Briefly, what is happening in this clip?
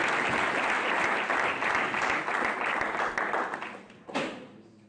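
Audience applauding.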